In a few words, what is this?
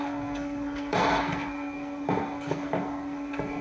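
knock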